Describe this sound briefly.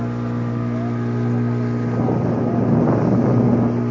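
Speedboat engine running steadily at cruising speed, a constant drone that grows a little louder over the stretch.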